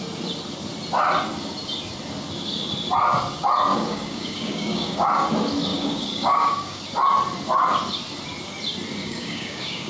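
A cat meowing in seven short calls spread over about seven seconds, some in quick pairs. Faint high chirping runs underneath.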